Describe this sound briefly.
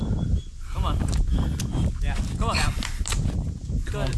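A bouldering climber panting and grunting with effort as he presses himself up a granite boulder, over a steady low rumble of wind on the microphone.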